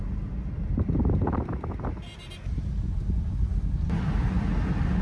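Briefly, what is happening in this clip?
Steady road and tyre rumble inside a moving Toyota Prius in town traffic.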